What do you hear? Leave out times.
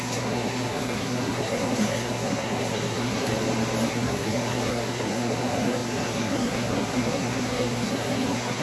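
Steady mechanical hum of a running motor.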